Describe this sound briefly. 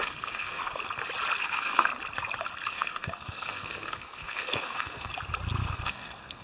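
Shallow seawater lapping and sloshing right against the microphone, a fluctuating crackly fizz of small wavelets.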